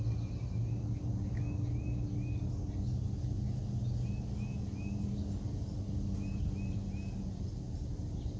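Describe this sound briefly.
Outdoor ambience: a low steady hum under a bird repeating short chirps, often in twos and threes, with a faint high insect drone.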